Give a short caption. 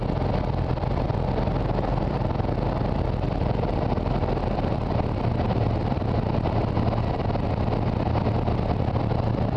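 Cabin noise of a Piper Cherokee 235's six-cylinder Lycoming engine and propeller running at high power through the takeoff roll and climb-out.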